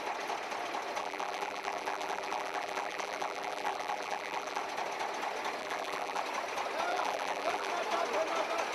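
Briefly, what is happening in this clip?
A truck engine idling with a steady, even clatter while men talk over it.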